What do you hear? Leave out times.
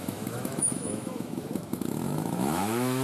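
Trials motorcycle engine blipped and revved in short bursts as a rider works through a rock section.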